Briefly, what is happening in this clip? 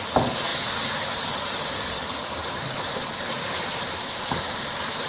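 Chicken and tomato masala sizzling steadily as it fries in a nonstick wok and is stirred with a wooden spoon, with a few light knocks of the spoon against the pan.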